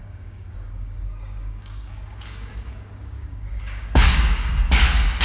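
Loaded barbell dropped onto a rubber gym floor: a heavy thud about three and a half seconds in, then two more impacts as it bounces, with the bar and plates rattling before it settles.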